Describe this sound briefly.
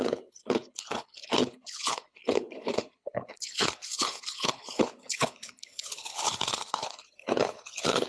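Freezer frost and ice crunching.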